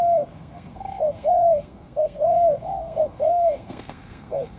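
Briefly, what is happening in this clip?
Spotted doves cooing.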